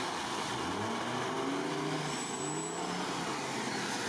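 Off-road 4x4 engines revving hard as the vehicles accelerate through deep mud, the pitch rising in several sweeps, over a steady noisy rush.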